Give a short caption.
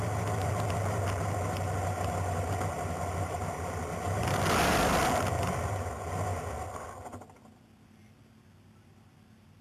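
Sprint car's V8 engine heard close up from the car, running steadily at low speed.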